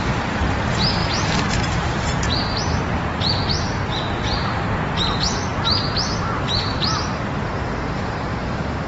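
Small birds calling in a run of short, high chirps repeated many times, thinning out after about three-quarters of the way through, over a steady low background rumble.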